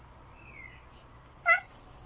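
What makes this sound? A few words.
cat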